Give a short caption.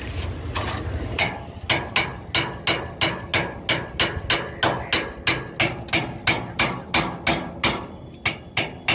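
Hammer blows on the steel of a tractor trolley under construction.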